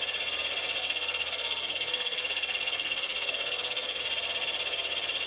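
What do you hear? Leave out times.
Carbide cutter in a Rottler F90Y CNC machine's spindle milling the cast-iron firedeck of a CAT 3500 engine block.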